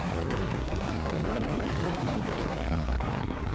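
Loud, steady wind rush battering the microphone of a motorcycle-mounted camera at highway speed, about 136 km/h.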